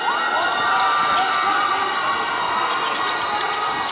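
Live basketball game sound: a basketball dribbled on a hardwood court, sneakers squeaking in short gliding chirps, and crowd noise in the gym.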